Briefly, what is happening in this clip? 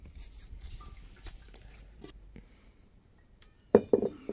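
Water splashing and dripping as raw goat mutton pieces are rubbed and washed by hand in a metal basin, with small clinks against the basin.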